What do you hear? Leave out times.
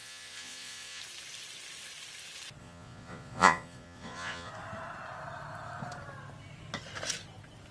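Pork rib pieces sizzling as they fry in a pan, with now and then the short scrape or knock of a spatula stirring them.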